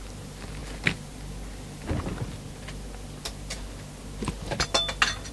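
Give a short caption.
Scattered faint clicks and light knocks of a CB radio base station being handled and shifted on a workbench.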